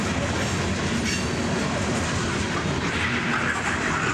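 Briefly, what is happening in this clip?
Freight train of open-top hopper cars rolling past close by: a steady rumble of steel wheels on the rails, with clickety-clack as the wheels cross the rail joints.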